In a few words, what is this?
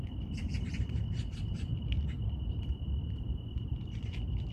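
cat eating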